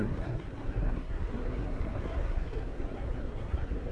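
Honda NC750X motorcycle on the move, heard from the rider's position: a steady low rumble of wind and engine.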